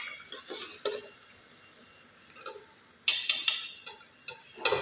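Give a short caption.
Steel skimmer and spatula clinking against a metal karahi and against each other as fried pakoras are lifted out of the oil. A string of short, sharp metal clinks comes in small clusters.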